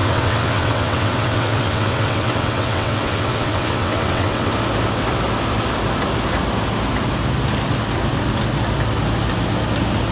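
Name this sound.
machinery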